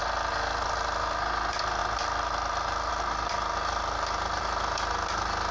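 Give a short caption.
Toy steam workshop running: Mamod workshop models turning on string belts and pulleys, driven by a Wilesco D14 live-steam engine. It makes a steady mechanical running sound with frequent light, irregular clicks.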